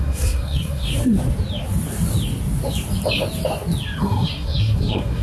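Chicks peeping faintly in the background: a steady run of short, high, falling peeps, two or three a second.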